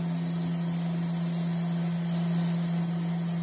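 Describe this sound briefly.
Superheated steam hissing steadily from the charcoal gasifier's steam superheater, over a constant low hum.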